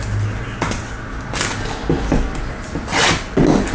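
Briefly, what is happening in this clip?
Trading card pack being opened by hand: crinkling and tearing of the wrapping, with scattered clicks and taps of cards and plastic card holders.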